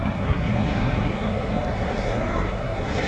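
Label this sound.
jet airliner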